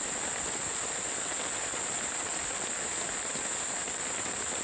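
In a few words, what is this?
rain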